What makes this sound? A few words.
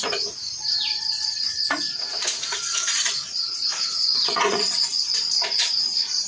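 bamboo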